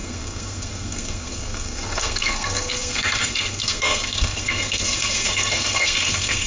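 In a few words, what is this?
frying spices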